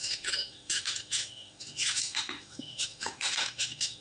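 A sheet of paper crinkling and crackling in the hands as a fold is pressed and pushed inward. The crackles are short and irregular, several a second.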